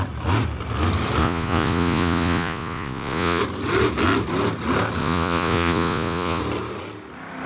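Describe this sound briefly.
Monster truck engines revving hard, the pitch rising and falling again and again.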